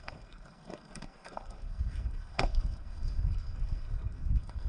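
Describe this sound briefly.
Scattered sharp cracks and snaps of dry branches and twigs being handled in brush.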